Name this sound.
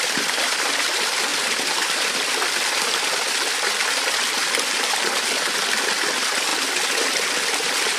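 spring water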